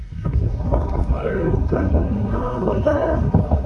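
Wind buffeting the microphone and road rumble from a vehicle moving with its window open. Indistinct voices come through the wind for about two seconds in the middle.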